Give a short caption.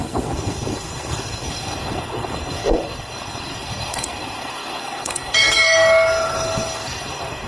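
Typhoon wind gusting through palms and trees with rain, the gusts buffeting the microphone.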